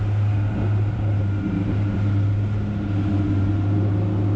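Twin outboard motors running at steady cruising speed, a constant low drone, with the rush of the boat's wake.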